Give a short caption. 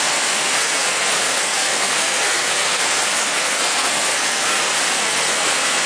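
Hogenakkal Falls: a steady, loud rush of white water pouring over rock ledges close by, with no break or change.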